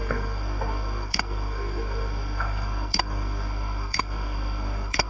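Four sharp computer mouse clicks, each a quick press and release, a second or two apart, over a steady low electrical hum.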